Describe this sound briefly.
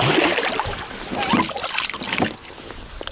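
Water splashing and sloshing at a boat.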